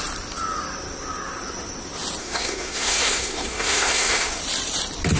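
A crow cawing a few times, with short arched calls, over outdoor background noise. A single sharp thump comes near the end.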